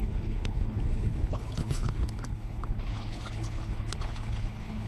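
A steady low hum, with scattered light clicks and splashes from a hooked freshwater drum thrashing at the surface.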